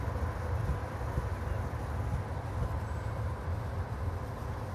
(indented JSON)
{
  "title": "Depo Nakladove nadrazi vrsovice",
  "date": "2010-06-16 16:42:00",
  "description": "nedaleko tocny na vrsovickem nakladovem nadrazi",
  "latitude": "50.06",
  "longitude": "14.46",
  "altitude": "210",
  "timezone": "Europe/Prague"
}